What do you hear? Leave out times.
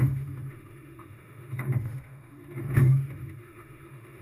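Quadruple sculling shell being rowed at steady pace: sharp knocks from the oars in their oarlocks.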